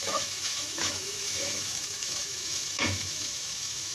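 Shredded boiled chicken sizzling in hot oil in a metal wok, turned with a wooden spatula that scrapes across the pan, with one sharp knock, the loudest sound, about three seconds in.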